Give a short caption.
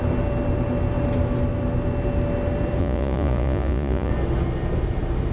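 Volvo B7TL double-decker bus's six-cylinder diesel running on the road, heard from the upper deck.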